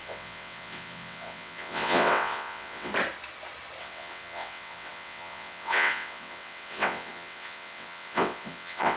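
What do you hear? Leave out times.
Kitchen knife cutting a red capsicum on a plastic chopping board: a handful of sharp, separate knocks as the blade goes through and hits the board.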